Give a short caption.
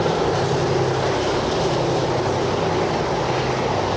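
Two Mitsubishi-built Dj class diesel-electric locomotives under power, hauling a train of carriages past: a steady low engine drone.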